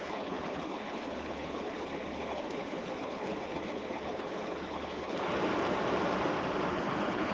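Propellers of a Gozo Channel car ferry churning, heard underwater through a hydrophone as a steady, dense mechanical noise with a low hum underneath. It gets louder about five seconds in.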